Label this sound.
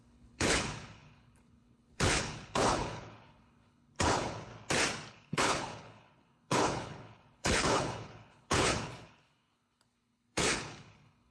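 carbine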